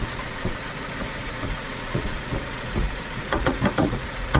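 Kia Ceed's 1.4-litre 16-valve DOHC petrol engine idling quietly under the open bonnet, with a few light clicks and knocks near the end as the hood prop rod is handled.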